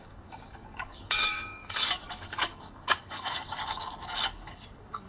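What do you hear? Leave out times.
Brass Trangia-style spirit burners clinking and scraping against their metal pot stands as they are set into them: a series of sharp metallic clinks, one ringing briefly, most of them in the first two thirds.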